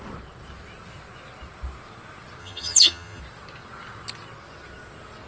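A single short, high-pitched animal call about three seconds in, sliding steeply down in pitch, followed a second later by a faint brief chirp.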